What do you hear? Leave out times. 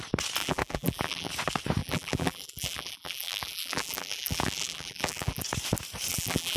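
Footsteps through dry leaf litter and undergrowth in a banana grove, a dense run of irregular sharp clicks and snaps from twigs and dry leaves underfoot and brushing past.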